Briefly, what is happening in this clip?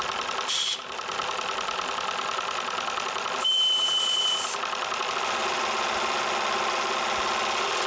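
Small twin-cylinder model steam engine of an RC steam launch running unloaded on a dry test, out of the water, with a rapid, steady mechanical clatter.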